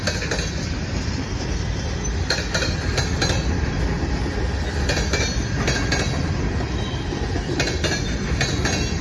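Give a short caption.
Freight cars rolling past: a steady low rumble of steel wheels on rail, with repeated clicks as the wheels cross rail joints.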